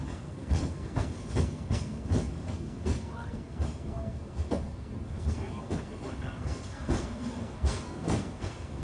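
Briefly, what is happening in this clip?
Peak Tram funicular car running downhill, heard from inside the car: a steady low rumble of wheels on rail with frequent, irregular sharp clacks.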